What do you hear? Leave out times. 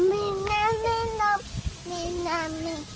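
A young girl singing two long drawn-out phrases without clear words.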